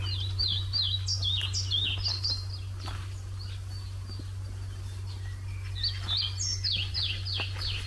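A songbird sings two phrases of quick, falling notes about five seconds apart, over a steady low hum. Faint footsteps sound on a woodland path.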